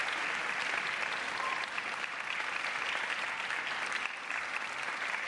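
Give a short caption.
Concert-hall audience applauding steadily.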